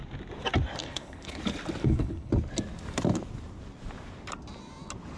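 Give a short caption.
A string of separate knocks and clunks on the front deck of a bass boat as gear is handled around the bow-mounted trolling motor, over a faint low hum.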